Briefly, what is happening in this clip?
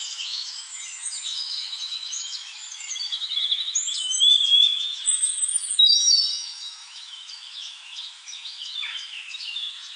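Small birds chirping and singing, many short calls overlapping, with a few louder phrases now and then.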